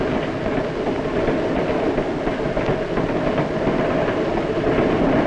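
Steady rumble of a moving train heard inside its baggage car, over the hiss and hum of an old film soundtrack.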